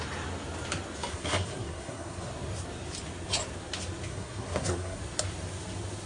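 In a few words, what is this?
cooking pot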